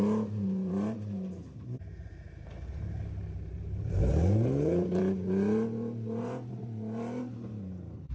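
Off-road 4x4's engine revving hard in repeated bursts under load on a trail climb, the pitch rising and falling; the biggest rev climbs steeply about halfway through, followed by several quick blips, then a steady low drone near the end.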